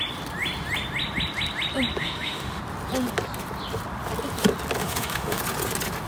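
A bird singing a run of about ten quick rising whistled notes that come closer together, ending about two seconds in. A single sharp knock follows a little after halfway.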